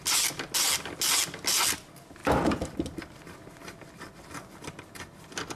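Hand socket ratchet clicking in quick back-strokes, about two a second, as it undoes a bolt on a car seat's track. A louder knock follows a little before halfway, then lighter clicks and rattles.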